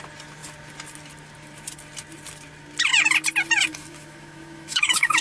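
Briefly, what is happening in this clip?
High-pitched, squeaky voice chattering in three short bursts, like speech played back fast-forwarded.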